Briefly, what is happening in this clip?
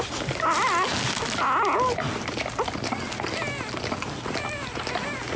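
Newborn Golden Retriever puppy crying.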